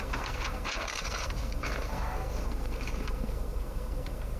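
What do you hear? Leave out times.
Car engine idling, heard from inside the cabin as a steady low rumble.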